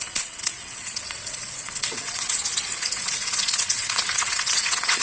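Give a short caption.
Chopped garlic sizzling and crackling in hot mustard oil in a cast-iron karahi, stirred with a wooden spatula: the tempering (bagar) for dal.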